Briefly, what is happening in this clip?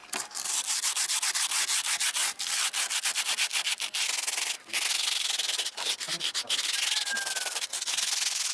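Sandpaper scrubbing back and forth by hand along a rusty steel crosscut saw blade, scouring off the rust with rust-removal chemical. It goes in fast continuous strokes, stopping briefly a few times.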